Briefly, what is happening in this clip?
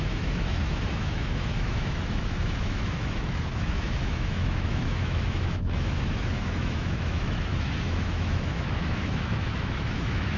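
Royal Enfield Classic 350's single-cylinder engine running steadily at highway speed, largely buried under loud, constant wind rush on the microphone.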